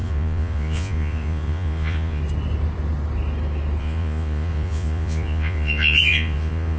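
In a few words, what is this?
bulbul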